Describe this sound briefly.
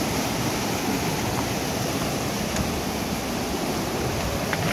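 Steady rushing of a small rocky river, water pouring through rapids over boulders.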